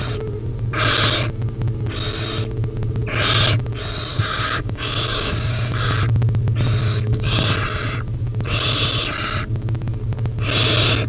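Barn owl nestlings giving their hissing food-begging calls, a sign that they are hungry. The rasping hisses come about once a second and sometimes overlap, over a steady low hum.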